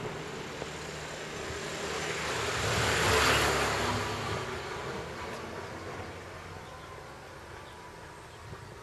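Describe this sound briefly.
Two vehicles passing close by, one after the other. Each is a rush of road noise that swells up and fades away.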